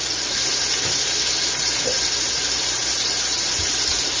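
Country-style pork ribs sizzling steadily as they sear in a stainless steel sauté pan over a high gas flame.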